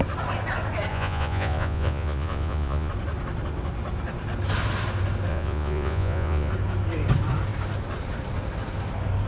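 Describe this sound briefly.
Several dogs panting, over a steady low hum.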